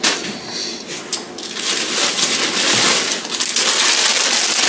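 Clear plastic poly bags around packaged clothing crinkling as they are handled. The sound starts with a few faint ticks and grows louder and steadier from about halfway through.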